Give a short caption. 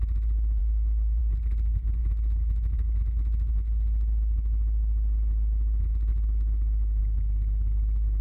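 Suzuki Burgman 650 parallel-twin scooter cruising at a steady speed: a loud, even low rumble of wind and engine on the bike-mounted camera mic, with no changes in pace.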